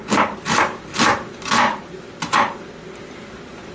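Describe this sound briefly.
Kitchen knife chopping an onion on a cutting board.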